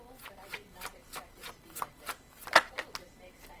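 A deck of paper word cards being shuffled by hand: a steady run of short flicks, about three a second, one louder than the rest about three seconds in.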